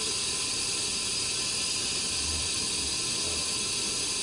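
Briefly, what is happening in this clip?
Powered drain snake running steadily, its spinning cable fed into a kitchen sink drain line clogged with muck.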